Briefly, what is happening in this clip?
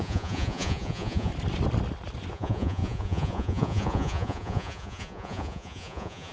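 Wind buffeting the microphone.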